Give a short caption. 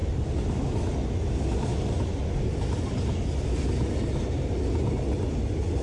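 A freight train of covered goods wagons rolling past close by: a loud, steady rumble and clatter of wheels on the rails.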